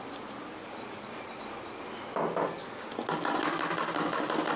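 Crushed eggshell being tapped out of a small glass through a funnel into a plastic bottle. There is one knock about halfway, then a quick even run of light taps, about six a second, near the end.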